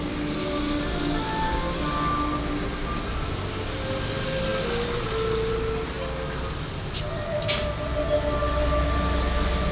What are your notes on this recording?
Small town, Traffic sound, Walking in the temple